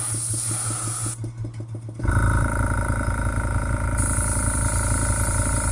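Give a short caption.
Airbrush hissing as it sprays paint.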